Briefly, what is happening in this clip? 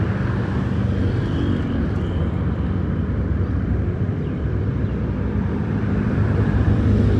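Motor traffic going by.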